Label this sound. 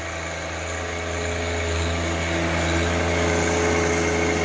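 tractor engine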